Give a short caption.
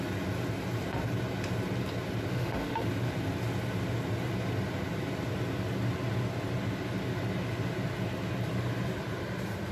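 Wooden spatula stirring frying peanuts and dried anchovies in a wok, scraping and knocking against the pan.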